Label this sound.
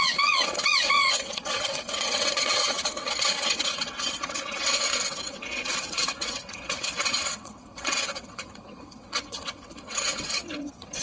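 bicycle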